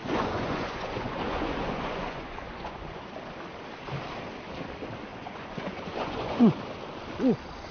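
Sea waves washing against the shore, with wind on the microphone. About two-thirds of the way through come two short cries that fall in pitch, a second apart.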